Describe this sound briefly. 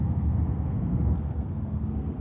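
Steady road and engine noise inside a Honda car's cabin at highway speed: a low rumble with tyre hiss over it.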